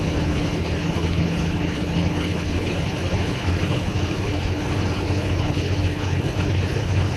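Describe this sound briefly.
Volvo B7TL double-decker bus's six-cylinder diesel engine heard from the upper deck while driving: a steady engine drone with a faint high whine.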